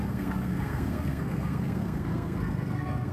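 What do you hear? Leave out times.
Motorcycle and small pickup-truck engines running in a steady stream close by on a gravel road, their pitch wavering up and down as riders throttle.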